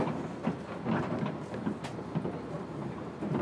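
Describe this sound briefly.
JR East 205 series electric car MoHa 205-608 running on the line, heard from inside the car: a steady rolling rumble with irregular clacks and knocks from the wheels over the track.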